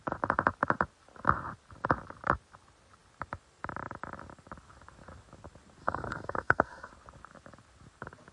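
Domestic cat grooming itself close up, its tongue licking over its fur in quick runs of strokes, several bursts with short pauses between.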